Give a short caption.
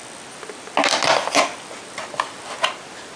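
Plastic clicks and clatters of a Miele Silverstar S280i vacuum cleaner being handled: attachment tools pulled from the on-board storage compartment and its covers opened, in irregular clusters of sharp knocks.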